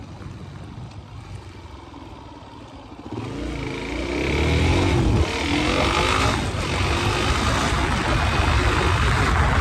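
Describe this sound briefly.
Motorcycle engine running quietly at low speed.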